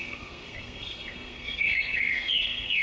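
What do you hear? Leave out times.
Recorded birdsong.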